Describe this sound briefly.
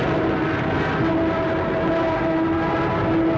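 Propeller aircraft engines droning continuously, their pitch shifting now and then.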